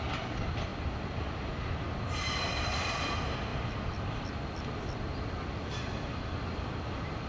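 Ohmi Railway 220 series electric railcar and a Hoki ballast hopper wagon rolling slowly through the station tracks, with a low rumble and a few faint clicks. About two and a half seconds in, the wheels squeal high and shrill for about a second.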